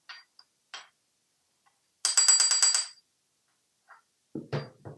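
African grey parrot rattling a metal spoon against the countertop: a few single clicks, then a fast run of about ten taps in a second with a high metallic ring, and a few duller knocks near the end.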